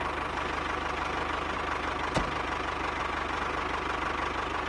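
Miniature toy tractor running as it drives off: a steady, rapid engine-like chugging with a constant whine over it, and a single click about two and a half seconds in.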